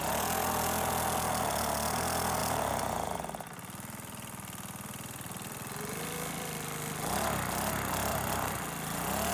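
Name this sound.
leaf blower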